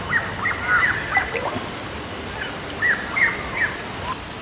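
Wild birds calling in trees: short, quick chirps and whistles in two bouts, over a steady outdoor hiss.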